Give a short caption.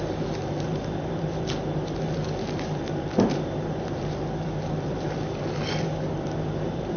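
Spatula folding whipped egg whites into cake batter in a ceramic bowl: soft wet stirring with a few light knocks and scrapes against the bowl.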